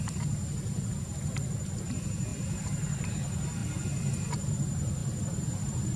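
Outdoor ambience: a steady, high-pitched insect drone over a low, steady rumble, with a few faint ticks.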